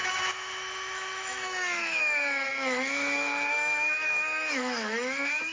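Small high-speed rotary tool with a cutoff disc running and cutting through a plastic hinge pin. Its steady whine sags in pitch twice, around three and five seconds in, as the disc bites into the plastic, and it quietens just before the end.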